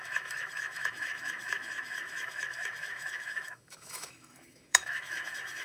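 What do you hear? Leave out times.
A spoon stirring matcha powder into thick chia-seed pudding in a ceramic bowl: fast, steady scraping against the bowl.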